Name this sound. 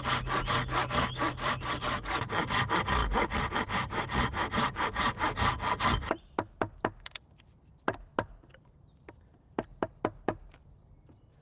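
saw and chisel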